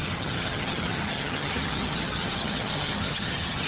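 Steady road traffic noise from cars passing on the street, with a low engine rumble.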